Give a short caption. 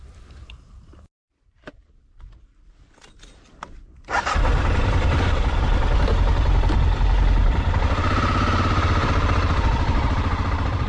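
A few small clicks and scrapes.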